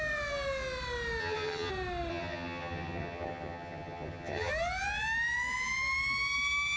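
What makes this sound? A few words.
siren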